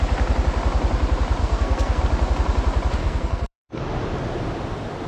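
Honda Monkey 125's single-cylinder four-stroke engine ticking over at a slow, even beat, which cuts off abruptly just under three and a half seconds in. After a short gap, the steady rush of a river in flood takes over.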